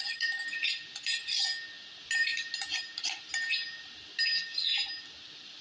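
Steel spoon clinking and scraping against steel utensils as crushed green chilli is scraped out of a steel cup into the pan: about a dozen irregular metallic clinks, some with a short ringing tone.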